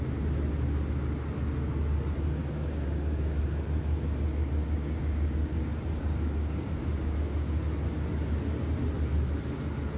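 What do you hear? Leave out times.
Passenger train carriages rolling past the platform: a steady low rumble of wheels on the rails.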